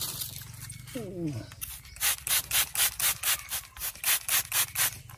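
Hand-pump spray bottle squirted again and again at a rough amethyst crystal to wash soil off it: a quick run of short hissing bursts, about four a second, starting about two seconds in.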